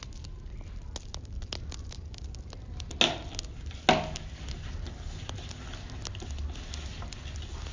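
Fingers scraping and rubbing spice powder and oil together against a stainless steel bowl, a continuous gritty rustle of small clicks. Two sharp knocks on the bowl come about three seconds in, the second ringing briefly.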